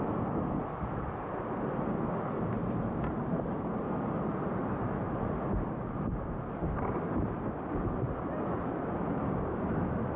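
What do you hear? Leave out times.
Class 3–4 whitewater rapids rushing loudly and steadily close to a kayak-mounted camera.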